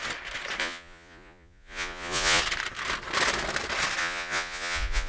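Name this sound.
paper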